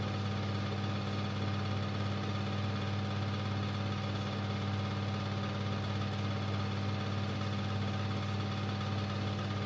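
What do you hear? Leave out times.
Super 8 film projector running with a steady, low hum.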